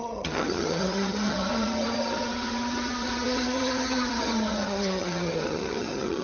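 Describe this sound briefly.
Electric mixer grinder with a steel jar grinding ginger and garlic into paste.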